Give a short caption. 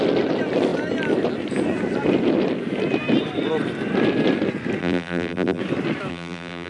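Voices of players shouting and calling out on a football pitch.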